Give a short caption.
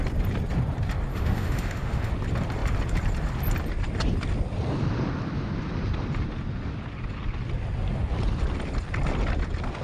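Wind buffeting the microphone on a downhill mountain bike at speed, with the tyres and frame rattling and knocking continually over a rocky, stone-pitched trail.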